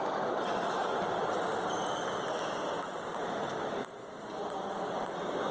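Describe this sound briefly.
Table tennis balls clicking off paddles and tables, irregular hits from several rallies at once, over a steady noise of the sports hall.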